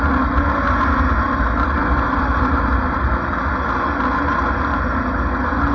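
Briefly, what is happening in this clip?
Lawn mower engine running steadily at a constant speed, heard close up with a heavy low rumble.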